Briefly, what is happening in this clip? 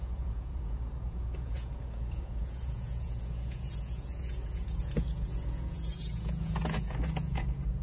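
Toyota Hiace blower fan, newly fitted with two replacement bearings, under test. First come clicks and rustling of handling.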